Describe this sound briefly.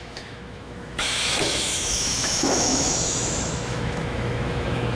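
Park Industries CrossCut stone miter saw's cutting head on its rapid return, running steadily back along its rail.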